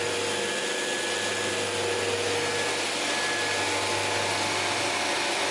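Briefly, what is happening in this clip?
Spindle moulder (wood shaper) switched on and spinning up with a quickly rising whine, running free at speed with no wood being cut.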